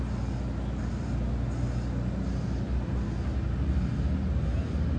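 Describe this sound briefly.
Motor traffic.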